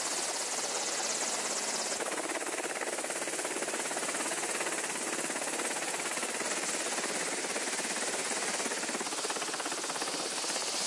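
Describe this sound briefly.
Helicopter rotor and turbine noise, steady and loud, with a steady whine in the first part. The sound changes abruptly several times.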